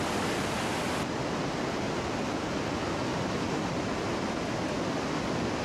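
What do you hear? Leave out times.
Waterfall rushing, a loud steady sound of falling water plunging down a rock face.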